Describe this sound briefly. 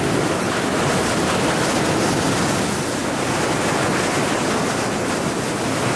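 Ocean surf: waves breaking and washing up a beach.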